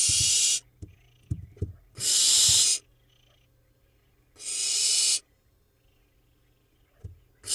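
Barn owl nestlings giving long hissing calls, four in all, each just under a second, about every two and a half seconds. A few soft low knocks come between them.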